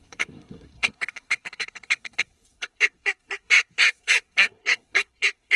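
Mallard duck call blown in a hunting blind: a quick run of short quacks, then a string of about a dozen evenly spaced quacks, about four a second, that swell loud and then taper off. It is calling to a flock of ducks circling overhead.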